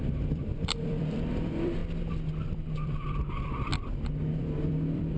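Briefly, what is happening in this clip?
Acura RSX Type-S's 2.0-litre four-cylinder engine heard from inside the cabin during an autocross run, its pitch rising and falling with throttle through the course.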